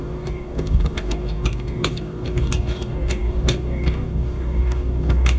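Irregular light clicks and taps of small reel parts and tools being handled while a Shimano Miravel spinning reel is taken apart.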